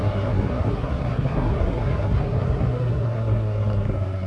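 Honda CB500X's parallel-twin engine running steadily while riding, a low even hum with road and wind noise over it.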